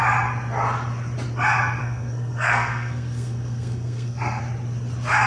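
A dog barking in short single barks, about six of them roughly a second apart, over a steady low hum.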